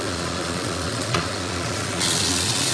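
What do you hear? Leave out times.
Chopped onions browning in hot oil in a frying pan, sizzling steadily as a wooden spatula stirs them.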